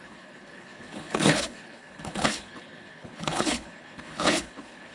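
Kitchen knife chopping peeled ginger on a plastic cutting board: sharp chops about one a second.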